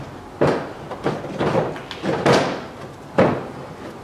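Plastic engine hood of a STIGA Park Pro 20 ride-on mower being released and tilted open: a few sharp knocks with plastic clattering between them, the loudest about halfway through.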